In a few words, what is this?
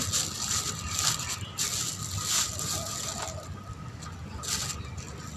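eating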